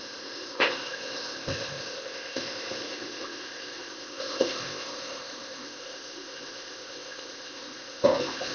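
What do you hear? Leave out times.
Bathroom sink tap running steadily, with scattered light knocks and clatters at the sink.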